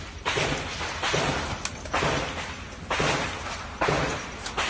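Rifle shots fired one after another, about six in all at roughly one a second, each ringing out briefly.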